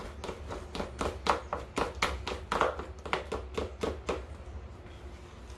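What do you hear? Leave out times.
Soft bread dough being beaten by hand in a bowl.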